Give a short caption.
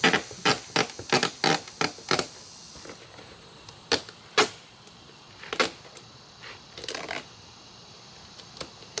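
Sharp handling knocks and taps from work on a foam archery target and its cardboard.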